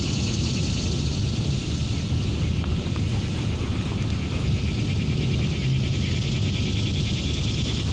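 Steady chorus of summer insects, a high, finely pulsing drone, with a faint steady tone beneath it and low rumble.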